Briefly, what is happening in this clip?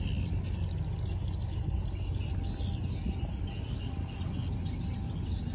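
Steady low rumble of a large container ship passing close by, its engine and churning wake, with birds or insects chirping faintly over it.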